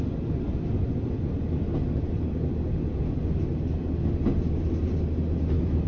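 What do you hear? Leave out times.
Komatsu replacement diesel engine of a JR Kyushu KiHa 40 8000-series railcar idling steadily while the car stands still, heard from inside the passenger cabin, with a few faint knocks.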